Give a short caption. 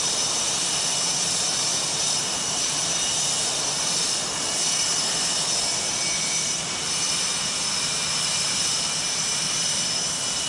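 Blue Angels F/A-18 Hornet jet engines idling: a steady, loud rush of jet noise with several high, steady whining tones.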